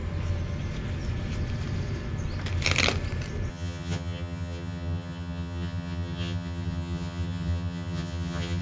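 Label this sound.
plastic wrap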